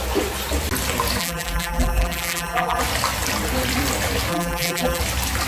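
Hot-spring source water pouring steadily from a pipe spout over a stone lip into a rock bath: a continuous trickling splash.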